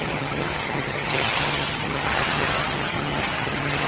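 Steady wind buffeting the phone's microphone, a fluctuating low rumble over an even rush of wind and small waves washing on a gravel shore.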